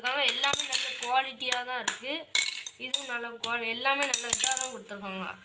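Wooden spoons and spatulas knocking against one another as they are handled, a few sharp clacks. Over them runs a wordless, wavering pitched voice.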